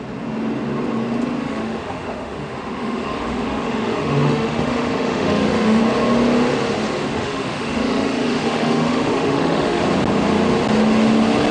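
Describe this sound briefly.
Suzuki Every van's 660 cc three-cylinder engine heard from inside the cabin while accelerating.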